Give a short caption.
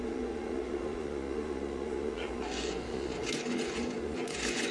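Sewing machine motor humming steadily, with cotton gingham fabric rustling in a few short bursts as it is handled and fed under the presser foot.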